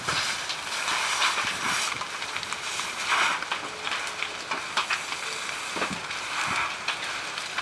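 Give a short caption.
Burning wooden garden sheds crackling and popping, with the hiss of a firefighter's hose jet playing on the flames.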